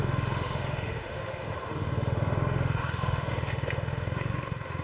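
A steady low rumble, swelling a little about halfway through, with a few faint high ticks near the end.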